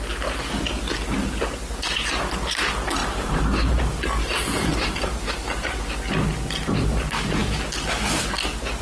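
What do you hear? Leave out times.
A man biting and chewing a burger close to the microphone: irregular small wet mouth clicks and soft crunches.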